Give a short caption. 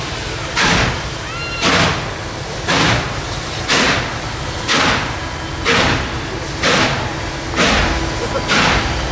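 Norfolk & Western 611, a Class J 4-8-4 steam locomotive, exhausting in slow, heavy chuffs as it pulls a heavy excursion train from a crawl, with a steady hiss of steam between beats.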